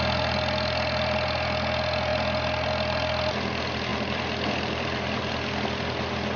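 Farmall tractor engine running steadily under load, driving a PTO-powered flood-water pump, with a steady high tone over it. About halfway through, the tone stops and water gushing out of the pump's discharge pipe into the drainage ditch is heard, with the engine still running underneath.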